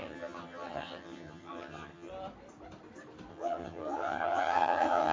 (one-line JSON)
{"title": "Baños, Équateur - las viudas del ano viejo - widows", "date": "2014-12-31 17:00:00", "description": "On January 31, in all cities of Ecuador, men dress up as women to beg for money. They are widows of the year that has just passed.\nMen in this macho country dress in sexy outfit and will rub other males, block cars on the road for a few coins. All this in the game and good mood.", "latitude": "-1.40", "longitude": "-78.42", "altitude": "1805", "timezone": "America/Guayaquil"}